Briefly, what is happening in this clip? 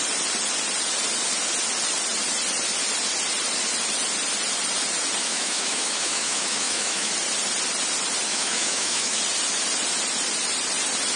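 A 4000 W laser cutter cutting 10 mm stainless steel plate: the gas jet at the cutting nozzle hissing, loud and steady, with no change in pitch or level.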